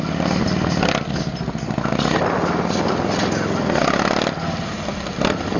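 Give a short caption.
Large police touring motorcycle engine running at low revs while the bike is ridden slowly through tight turns, its pitch rising and falling a little as the throttle is worked. Brief sharp noises cut in now and then.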